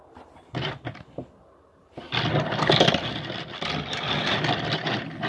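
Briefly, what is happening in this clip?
Scraping and rubbing as die-cast toy cars are handled and pushed on a tabletop.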